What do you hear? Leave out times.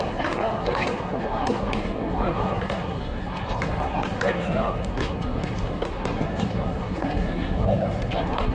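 Pickleball play: paddles striking the hard plastic ball in sharp pops, with ball bounces on the court, over the chatter of players and spectators.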